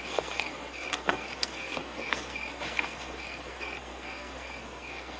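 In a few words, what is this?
cricket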